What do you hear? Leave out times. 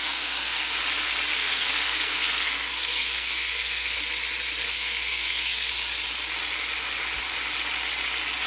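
Marinated chicken drumsticks sizzling steadily as they shallow-fry in hot olive oil in a stainless steel wok, with a couple of faint clicks as more pieces are set in the pan.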